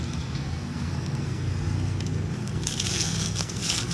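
Dry fallen maple leaves rustling and crackling for about a second, starting roughly three seconds in, as a baby's feet stand in them. A steady low hum runs underneath throughout.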